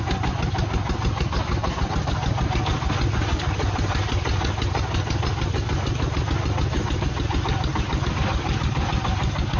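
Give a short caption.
The single-cylinder 24 hp diesel engine of a công nông three-wheeled farm truck chugging steadily under load, a fast, even train of exhaust pulses, as the truck hauls a full bed of sand.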